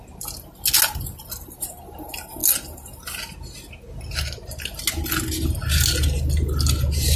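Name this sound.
chewing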